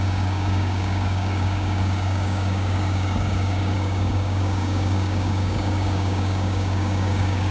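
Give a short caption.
Tractor-towed hydroseeder's engine running at steady, constant revs while it sprays hydromulch: a loud, even, low drone with a steady hum that holds pitch throughout.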